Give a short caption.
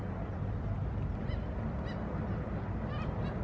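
A steady low rumble throughout.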